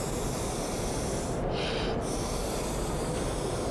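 Steady hiss of breath blown through a Sprayza blow-pen airbrush, its mouth-blown air jet spraying marker ink through a stencil. It breaks once, about two seconds in, for a quick breath in.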